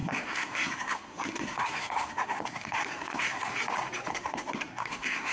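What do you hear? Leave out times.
Plastic utensil stirring a wet slime mixture in a plastic bowl.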